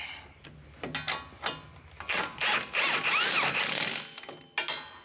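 Impact gun running the hub assembly's mounting bolts down in several short bursts, with one longer burst of about two seconds in the middle.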